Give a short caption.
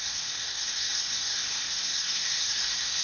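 Beef cuvette sizzling on a hot grill grate: a steady fat-and-juice hiss.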